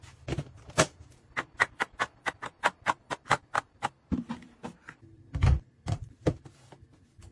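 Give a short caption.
Hands handling kitchen containers: a long run of small clicks, taps and knocks as jars, bottles and a food-processor bowl are set down, opened and closed.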